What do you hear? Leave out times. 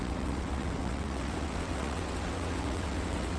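Fishing boat's engine running steadily underway, a low drone under the rush of water from the wake and wind.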